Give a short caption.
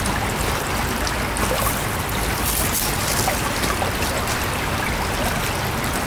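Shallow creek running and trickling over rocks, a steady sound of flowing water close to the water's edge.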